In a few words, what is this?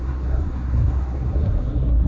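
vehicle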